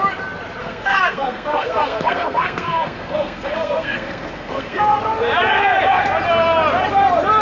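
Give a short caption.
Players' voices calling and shouting across an outdoor football pitch during play.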